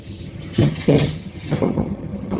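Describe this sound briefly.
Hand tool scraping and rubbing against gypsum board in irregular strokes.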